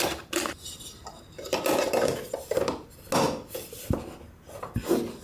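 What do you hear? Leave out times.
Small metal tin boxes being handled: lids clinking and clattering as the tins are opened, closed, stacked and set down.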